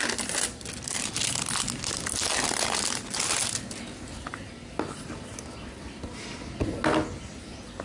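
Clear plastic wrap being torn and peeled off a small cardboard product box, crinkling for about four seconds. A small click follows, then a sharp knock near the end as the box is handled.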